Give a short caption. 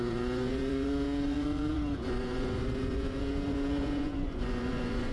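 Rieju MRT 50's two-stroke single-cylinder engine under way: cruising steadily.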